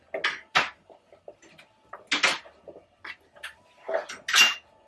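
Diced raw potato being scraped off a plastic chopping board into a saucepan of water: a run of short clattering knocks as the cubes and the board edge hit the pan, loudest about halfway through and again near the end.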